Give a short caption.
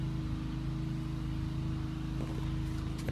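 Pressure washer running outside, a low steady drone with an even hiss that does not change.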